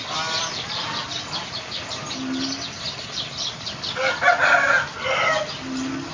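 A rooster crowing about four seconds in, among shorter chicken calls, with a run of high chirping throughout.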